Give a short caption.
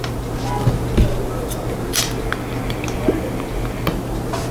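A tobacco pipe being smoked: soft puffs and small scattered clicks of lips and teeth on the stem as the smoker draws.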